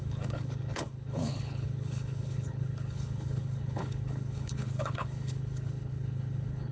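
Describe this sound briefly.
Sharp plastic clicks and knocks as the 2003 Mitsubishi Lancer's parking-light bulb socket is twisted counterclockwise and worked out of the headlight housing.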